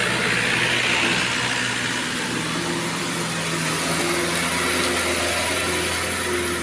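Diesel engines of a palm-fruit-laden Mitsubishi Fuso Canter truck and a farm tractor running together on a climb. The engine tone is steady and shifts in pitch about two and a half seconds in.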